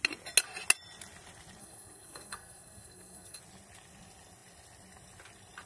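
Metal lid of a camping kettle on a wood stove being lifted off: three sharp, ringing clinks in the first second, then a few lighter taps. Underneath, a steady hiss of the hot, steaming water, which stops abruptly near the end.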